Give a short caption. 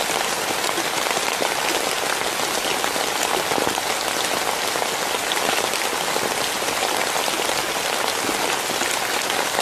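Steady rain falling: an even hiss with scattered sharper drop ticks, unchanging throughout.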